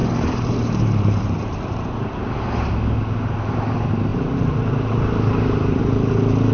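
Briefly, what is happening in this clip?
Motorcycle engine running while riding in traffic, over road and wind noise.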